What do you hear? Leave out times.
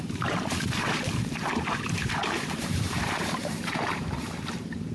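Muddy water splashing and sloshing as a woven bamboo basket is scooped through a shallow rice-field channel, in several irregular splashes.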